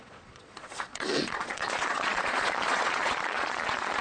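Audience applause breaking out about a second in: many hands clapping, building quickly and keeping up steadily.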